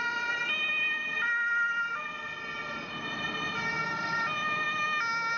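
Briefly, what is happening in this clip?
Several German emergency-vehicle two-tone sirens (Martinshorn), each alternating between a high and a low tone, overlapping out of step with one another as a convoy of fire engines and rescue vehicles drives past.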